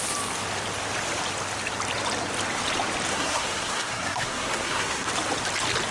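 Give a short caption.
Choppy shallow seawater sloshing and lapping around a person wading.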